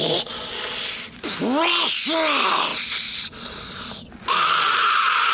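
Gollum's raspy, hissing voice in a film clip, heard in several short snatches of strained, croaking vocalising. About one and a half seconds in come two short cries that rise and fall in pitch.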